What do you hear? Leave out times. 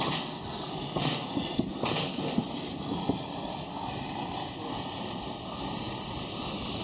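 Small 2 ft gauge steam locomotive hissing steam.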